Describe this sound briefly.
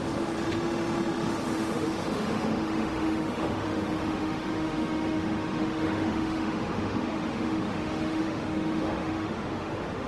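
Steady airport apron rumble from aircraft engines.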